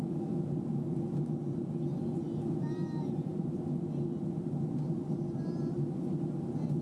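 Steady low drone inside a jet airliner's cabin at cruise: engine and airflow noise heard from a window seat.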